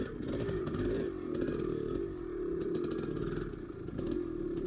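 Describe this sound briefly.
1983 Maico 490's two-stroke single-cylinder engine running under load while riding, its revs rising and falling with the throttle. Scattered knocks and rattles come from the bike over rough ground.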